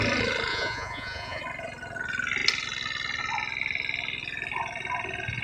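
A 150cc GY6 scooter's single-cylinder four-stroke engine dropping back as the rider slows, then running low and steady near idle. A single sharp click about two and a half seconds in.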